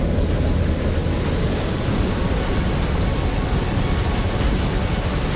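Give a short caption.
Heavy surf breaking and washing over rocks, with wind rumbling on the microphone: a loud, steady wash of noise.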